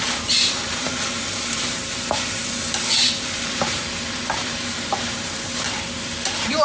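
Wooden spatula stirring a stir-fry of rice and vegetables in a nonstick wok over a steady frying sizzle, with scraping swishes and short knocks of the spatula against the pan every second or so.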